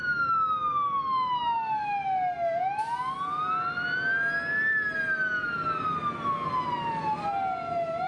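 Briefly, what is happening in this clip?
Emergency vehicle sirens wailing, rising and falling slowly and overlapping one another.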